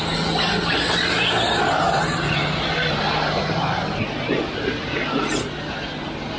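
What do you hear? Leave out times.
Steady hum of a small quadcopter drone's propellers, with the electric whirr of an RC crawler's motor moving over rough ground.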